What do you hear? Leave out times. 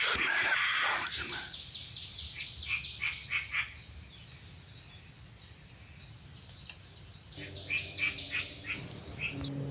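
Chinese francolin calls.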